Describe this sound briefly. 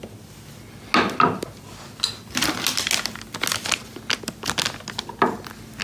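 A knife blade prying and scraping at the chip on a plastic Fuji Xerox laser-printer toner cartridge, with irregular clicks and knocks as the cartridge is handled.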